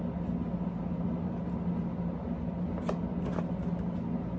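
Cardboard toy box being handled and turned over in the hands, with two light taps a little after three seconds in, over a steady low room hum.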